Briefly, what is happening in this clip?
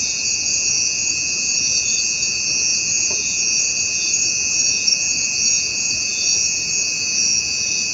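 Steady chorus of night insects such as crickets: a continuous high shrill with a steady trilling tone a little lower, broken by a few faint clicks.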